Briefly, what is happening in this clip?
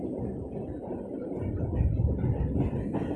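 Suburban local train running along the track: a steady, loud rumble of wheels and carriages.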